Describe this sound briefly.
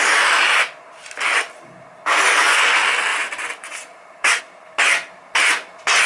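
A printed paper sheet being sliced with the edge of a Masamoto santoku kitchen knife in a paper-cutting sharpness test. First come three longer slicing strokes.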